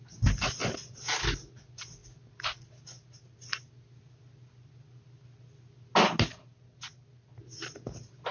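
Scattered small taps, clicks and rustles of fingers and a sculpting tool working polymer clay on a metal pendant base, with one sharper knock a little after five and a half seconds in. A faint low hum runs underneath.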